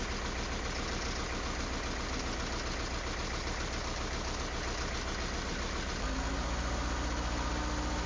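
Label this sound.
excavator engine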